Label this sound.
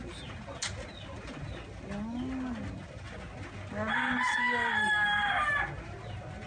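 rooster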